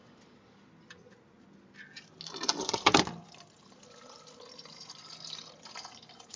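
Old engine oil pouring out of a Ford Explorer's oil pan drain hole into a catch pan as the drain plug comes out. A loud burst of noise comes about two and a half seconds in, then a steady pouring, splashing stream.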